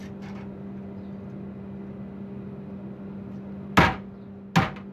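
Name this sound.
sledgehammer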